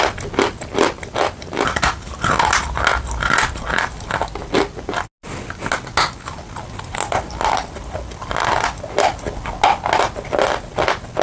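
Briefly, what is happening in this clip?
Close-miked biting and chewing of a sawn chalk bar: a rapid, uneven run of dry crunches, coming thickest in a few bursts.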